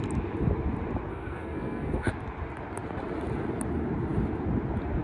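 Outdoor city background: a steady low rumble with a few faint clicks.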